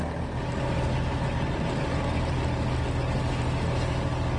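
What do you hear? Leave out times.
County four-wheel-drive tractor's diesel engine running steadily under way, heard from the driver's seat.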